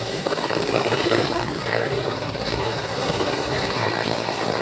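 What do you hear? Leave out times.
Helicopter running close by, its rotor and turbine noise loud and continuous. The rotor wash is whipping up the snow.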